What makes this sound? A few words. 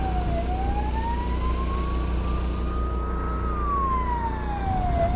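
siren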